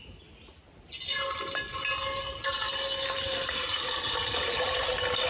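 Lard sizzling as it melts in hot fat in a cast iron pot. The faint hiss starts about half a second in and turns steadier and louder about two and a half seconds in, with scattered small pops.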